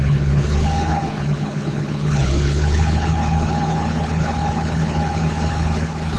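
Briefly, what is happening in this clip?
Tractor engine sound running steadily with a low, even hum that briefly dips a couple of times.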